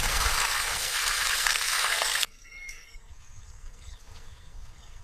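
Water poured in a steady stream from a bowl into a large metal cooking pot, splashing loudly, then stopping abruptly about two and a half seconds in.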